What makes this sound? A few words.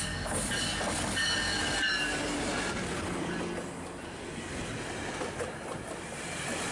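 passenger train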